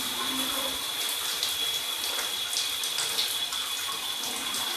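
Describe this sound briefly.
Shower running, its water spraying steadily and draining into a bathtub.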